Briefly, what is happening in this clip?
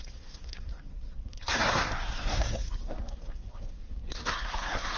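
Shallow water splashing and sloshing.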